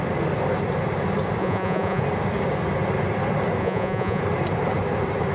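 Steady rushing hum of an MD-11 airliner's cabin air conditioning with the aircraft parked at the gate, with a couple of faint clicks about three and a half and four and a half seconds in.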